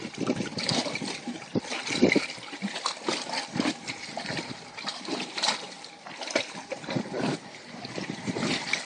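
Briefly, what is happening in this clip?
Sea water lapping and splashing in short, uneven surges.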